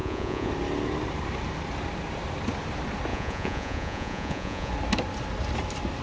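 Steady low rumble of a bus engine running, with a few light clicks about four and a half seconds in.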